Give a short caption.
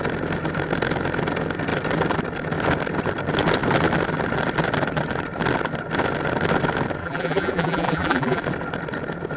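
Go-kart engine running steadily, heard from the kart's onboard camera as it drives on track, with wind buffeting the microphone.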